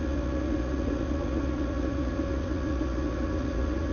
another maribor2012 inflated globe, this one on the banks of the river.
14 June 2012, 22:25